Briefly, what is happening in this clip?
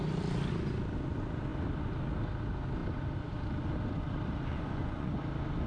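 Steady engine running and road noise from a motor vehicle on the move.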